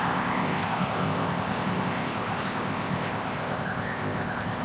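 Steady outdoor background hum and hiss with no distinct event.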